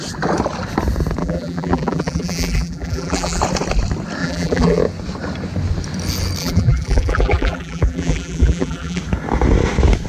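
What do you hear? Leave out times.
Fighting and landing a barramundi from a plastic kayak: irregular knocks and scrapes against the hull and water splashing.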